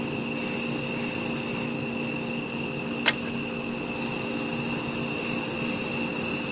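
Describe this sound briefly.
Crickets chirping steadily, with a faint steady hum beneath.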